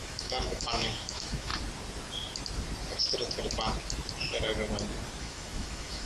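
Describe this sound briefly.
Scattered, irregular clicks of a computer mouse at the desk while working in 3D modeling software, fairly quiet.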